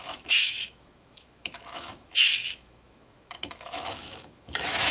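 Toy packaging being handled between surprise eggs: four short bursts of crinkling and rattling, each under a second.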